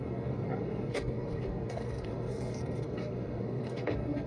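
A steady electric motor hum, with a sharp click about a second in and another near the end.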